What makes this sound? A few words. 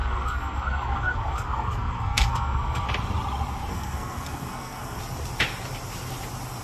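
siren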